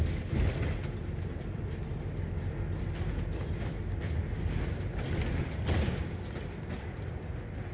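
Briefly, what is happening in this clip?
Interior of an Alexander Dennis Enviro400 MMC double-decker bus on the move: steady engine and road rumble.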